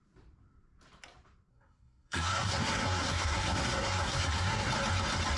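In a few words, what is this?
engine cranking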